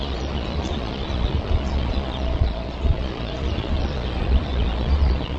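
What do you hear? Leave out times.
Dawn chorus of wild birds: many small birds chirping and singing at once.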